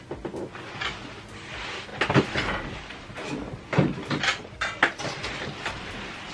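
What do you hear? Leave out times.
IKEA Balkarp sofa bed being handled and shifted by hand: irregular knocks and bumps of its frame and legs with rustling of the fabric.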